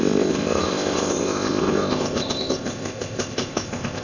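A steady motor hum runs throughout. From about halfway, quick clicks and rattles come as the plastic watch is pushed into a plastic jar of water.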